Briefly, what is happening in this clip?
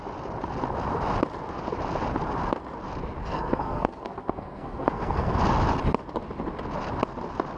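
Fireworks salvos going off all over the city: a near-continuous barrage of sharp bangs and crackles, one after another, with no let-up.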